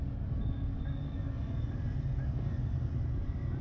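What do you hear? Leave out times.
Dual-sport motorcycle running at a steady pace while riding, heard as a constant low engine rumble mixed with wind and road noise.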